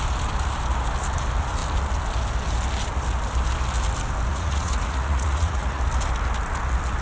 installation Forteresse de l'artiste UPGRAYYDD RECIDIVE Toulouse, France - Une installation faite de couverture de survie dans le vent
Son pris dans une exposition sauvage "Crève Hivernale".
Je suis devant une installation, un abris fait de couverture de survie. Avec le temps, ces abris appelés "Forteresses" se détériorent et des lambeaux de couverture de survie chuchotent d'étranges messages grésillants. C'est aussi beau visuellement qu'auditivement.
Pour apprécier au mieux la prise son, écouter au casque car la prise son est binaurale (son à 360degré).
16 January 2017